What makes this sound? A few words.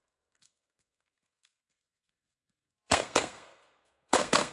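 handgun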